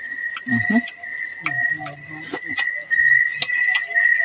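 Crickets chirping in a steady, pulsing trill at one high pitch, over a higher hiss of other night insects, with a few faint clicks and brief low sounds.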